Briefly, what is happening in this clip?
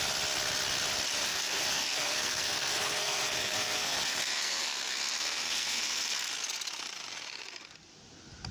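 Hammer drill boring a 12 mm hole into brickwork, opening out a smaller pilot hole already drilled.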